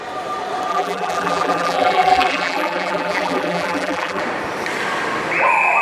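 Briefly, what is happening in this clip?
Ice hockey game in an indoor arena: voices from the rink and stands.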